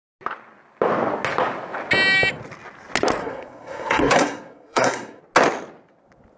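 A shot-timer's start beep, then an AR-15 rifle firing about six sharp shots, spaced roughly half a second to a second apart, two of them close together in the middle.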